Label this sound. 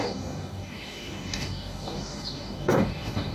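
ambience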